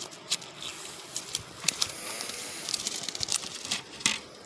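Nylon mesh fish keepnet rustling and crinkling as it is handled, with scattered small clicks and taps.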